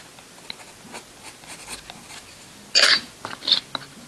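Mostly near silence, with faint handling noises of colored pencils. One short scratchy rustle comes about three seconds in, followed by two softer ticks.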